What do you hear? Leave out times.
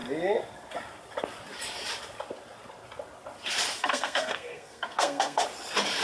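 Screwdriver turning screws out of the plastic top housing of a Philips HD92XX airfryer: irregular bursts of clicking and scraping as the blade works the screw heads.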